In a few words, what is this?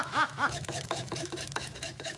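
laughter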